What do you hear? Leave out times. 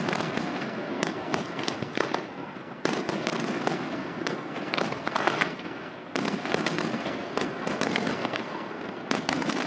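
Aerial fireworks display: a continuous barrage of shell bursts and dense crackling stars.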